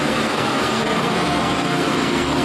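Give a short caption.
Steady mechanical hum with a few low tones.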